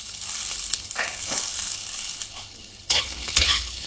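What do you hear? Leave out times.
Potato chunks frying in mustard oil in a metal kadai, sizzling with a steady hiss.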